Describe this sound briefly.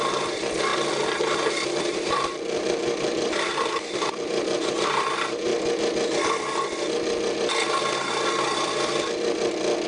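Scroll saw running steadily, its reciprocating blade cutting a wooden board along a curved pattern line.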